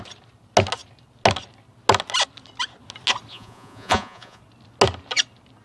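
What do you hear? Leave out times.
TOPS El Chete, a quarter-inch-thick 1095 carbon steel chopping blade, hacking into a log.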